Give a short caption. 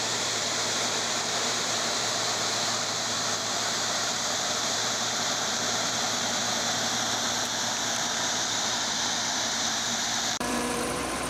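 Combine harvesters running at work: first a Massey Ferguson 7272 combine harvesting.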